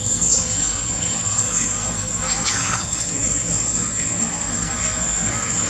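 Insects droning in the trees: one steady, high, even tone over a faint background hiss. A few faint rustles come about a half and two and a half seconds in.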